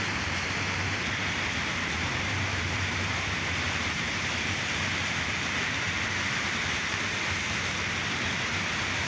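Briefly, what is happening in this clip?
Steady rain falling, a dense hiss.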